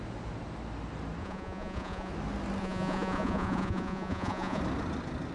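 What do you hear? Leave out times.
Street traffic noise.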